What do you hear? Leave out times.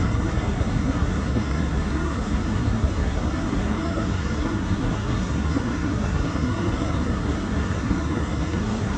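Steady hum and fan noise inside a parked car's cabin.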